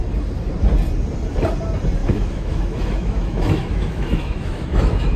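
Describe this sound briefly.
A train of cabooses rolling slowly past at close range: a low rumble of steel wheels on rail, with irregular knocks and clicks as the trucks pass over rail joints, and a faint high wheel squeal later on.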